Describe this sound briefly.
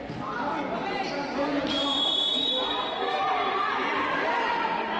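Futsal ball being kicked and bouncing on a hard indoor court, with players and spectators shouting in a large, echoing gym.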